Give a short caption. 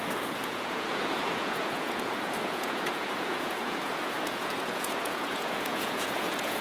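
Steady rushing of a fast-flowing river, an even wash of water noise with faint scattered ticks.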